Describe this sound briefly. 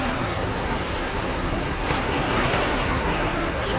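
Ocean surf.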